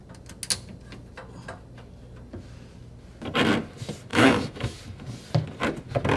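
A corrugated plastic dishwasher drain hose rubbing and scraping against the edge of a hole in a wooden cabinet wall as it is pushed through, in several short bursts from about three and a half seconds in. A few light clicks come earlier.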